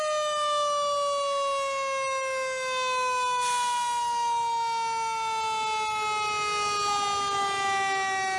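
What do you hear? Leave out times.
Fire truck's mechanical siren winding down, one clear wail falling slowly and steadily in pitch as it coasts.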